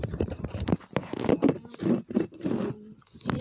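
Handling noise from a phone's microphone: scratching, rubbing and short knocks as the phone is gripped and brushed against clothing, with brief bits of a voice.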